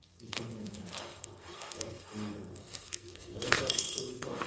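Black plastic bag wrapping crinkling and tearing as it is ripped off a pair of sandals, in irregular crackles with the loudest burst about four seconds in.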